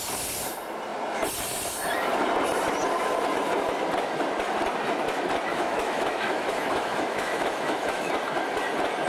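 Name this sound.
train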